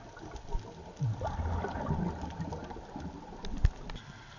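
Underwater sound of a scuba diver's regulator: irregular low bubbling rumbles of exhaled air, with a sharp click about three and a half seconds in.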